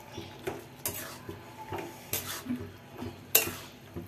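Metal spatula scraping and knocking against a kadai while stirring a potato and flat-bean curry, in irregular strokes, with the loudest knock about three and a half seconds in.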